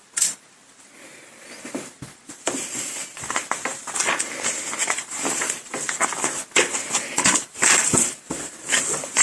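Small plastic LEGO pieces being handled and fitted: one sharp click, a short pause, then a run of light clicks and rattles as pieces are picked from a loose pile.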